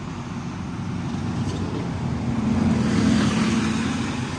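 Double-decker bus driving close past. Its engine hum and tyre noise build to their loudest about three seconds in, then ease off as it moves away.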